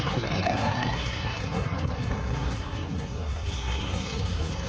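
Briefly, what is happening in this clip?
Crowd chatter and street traffic.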